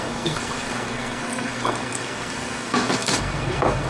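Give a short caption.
Dishes and spoons clattering.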